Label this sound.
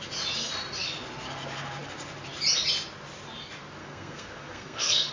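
bird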